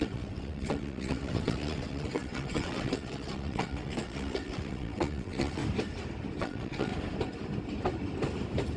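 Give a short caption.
Moving passenger train of the Millat Express: a steady rumble with the coach rattling and the wheels clacking over the track in many short clicks and knocks.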